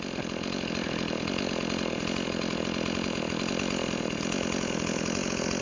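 Two-stroke chainsaw engine running steadily without revving up. There is a brief sharp sound right at the start.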